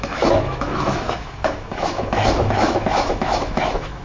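Spoon scraping and stirring thick moong dal halwa paste around a metal pan, in short uneven strokes with light knocks against the pan, as the mixture is cooked down until fairly dry.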